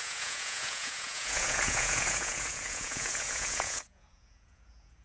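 Small turmeric-coated fish sizzling as they fry in hot oil in a wok: a loud, even sizzle that cuts off suddenly about four seconds in, leaving a quiet background with a few faint clicks.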